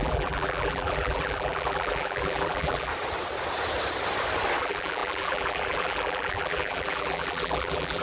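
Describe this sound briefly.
Shallow river water flowing and rippling along the bank, a steady soft wash.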